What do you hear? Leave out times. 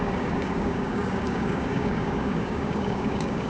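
Steady low background hum with faint, scattered light clicks of metal knitting needles as stitches are knit.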